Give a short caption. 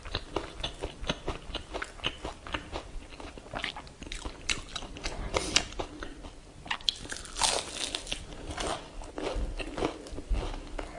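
Close-miked crunching and chewing of crispy fried chive fritters (nakuppi bora), with many small crackling bites in a steady, irregular stream.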